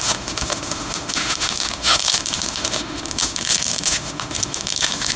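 Foil wrapper of a Pokémon TCG booster pack being crinkled and torn open by hand. A run of sharp crackles that grows busier about one and a half seconds in.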